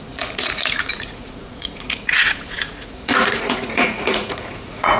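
Kitchenware being handled at the start of baking prep: short clinks and taps in five small clusters, the later ones with a brief ring like a utensil or container knocking against glass or a bowl.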